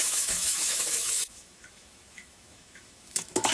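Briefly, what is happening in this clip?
Tap water running over raw chicken feet in a plastic colander in a stainless steel sink, with the clicks and wet knocks of hands rubbing and turning the feet.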